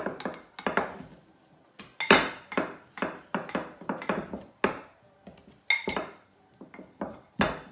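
Wooden rolling pin rolling back and forth over bao bun dough on a wooden worktop: a run of short rumbling strokes and knocks, several a second, with brief pauses between some.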